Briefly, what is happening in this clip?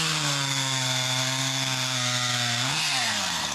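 Chainsaw cutting a fallen birch log.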